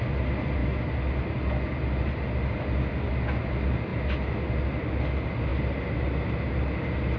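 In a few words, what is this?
boat engine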